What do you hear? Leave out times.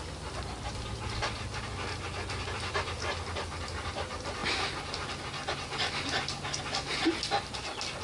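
A dog panting heavily and steadily while two dogs tussle at close range.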